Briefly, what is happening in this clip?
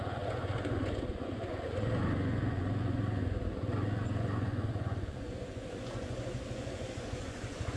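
Motorcycle engine running as the bike is ridden over a rough off-road track.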